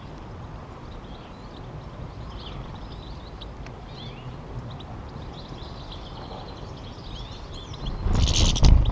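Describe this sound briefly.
European goldfinches at a seed feeder twittering and chirping, faint and high.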